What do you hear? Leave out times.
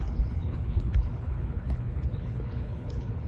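Air-cooled flat-six engine of a classic Porsche 911 running steadily at low revs as the car rolls slowly forward, with faint scattered ticks.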